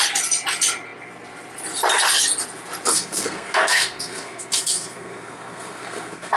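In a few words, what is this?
dog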